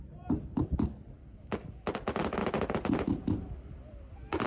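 Aerial fireworks going off: a few separate bangs in the first second, then a rapid string of pops and bangs, a brief lull, and another quick volley near the end.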